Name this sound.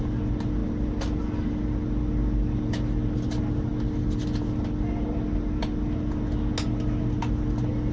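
hand tools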